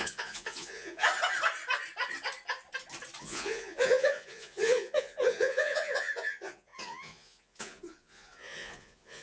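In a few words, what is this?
laughter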